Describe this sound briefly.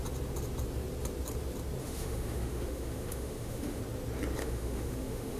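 Soft, faint scratching of a fine paintbrush's bristles working a light coat of paint onto a small wooden model part.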